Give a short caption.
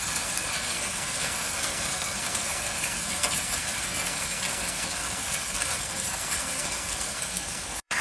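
Heavy rain pouring and splashing on a paved garden path, a steady hiss.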